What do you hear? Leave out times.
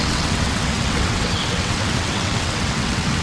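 Steady outdoor background noise, an even hiss with a rumbling low end, and a few faint, short high bird chirps.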